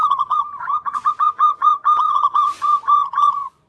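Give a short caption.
Zebra dove (perkutut) cooing: repeated short phrases of quick staccato coos.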